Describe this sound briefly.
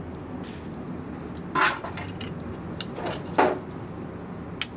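A metal spoon clinking and scraping in an aluminium cooking pot, with scattered sharp knocks as the pot is handled.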